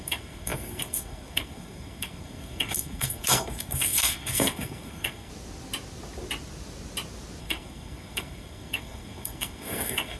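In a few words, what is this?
clock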